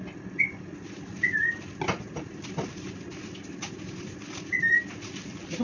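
Three short, high chirps, bird-like, over a low steady room hum, with a couple of sharp knocks about midway and near the end.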